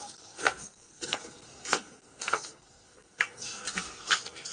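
Sheets of paper being handled and leafed through, a short crisp rustle about every half second.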